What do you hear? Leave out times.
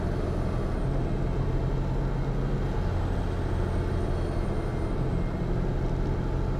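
Western Star truck's diesel engine droning steadily in third gear with the splitter in direct, holding a fully loaded semi-trailer back on a long downhill, heard from inside the cab along with road noise.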